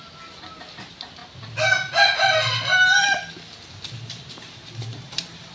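A rooster crowing once, a single crow in several joined parts lasting about a second and a half.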